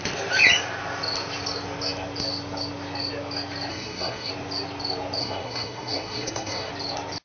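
A cricket chirping in a steady rhythm, about three short high chirps a second, over a steady low hum. The sound cuts off abruptly near the end.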